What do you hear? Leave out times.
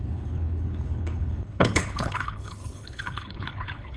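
Hot water from a dispenser running into a glass cup.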